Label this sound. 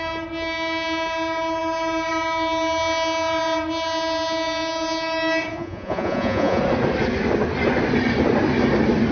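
train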